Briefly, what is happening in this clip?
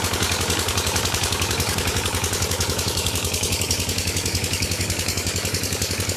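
Petter single-cylinder diesel engine running steadily with a rapid, even beat as it drives a tube-well pump, with water gushing from the outlet pipe into a concrete tank and channel.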